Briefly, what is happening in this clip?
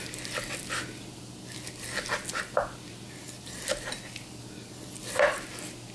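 A single-bevel honesuki boning knife cuts between the bones of a rack of ribs.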